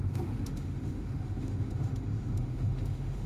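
Car driving, with a steady low engine and road rumble heard from inside the cabin, and a few faint ticks early on.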